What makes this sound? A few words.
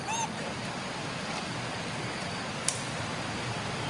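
animal squeak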